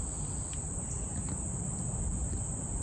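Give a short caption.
Insects calling in a continuous, steady high-pitched trill, with a few faint knocks now and then.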